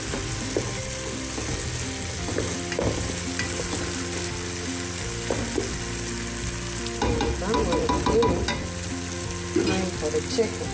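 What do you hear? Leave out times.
Food sizzling and frying in a pot as it is stirred.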